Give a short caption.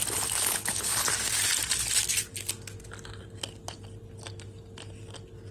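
Quick runs of sharp tapping clicks on the candy eggs' packaging.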